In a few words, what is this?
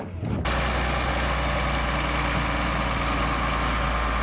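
vehicle engine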